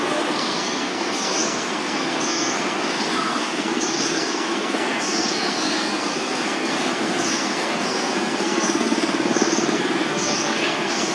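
Outdoor ambience: a bird repeats a short, high, sweeping note over and over, a little faster than once a second, over a steady low hum and hiss.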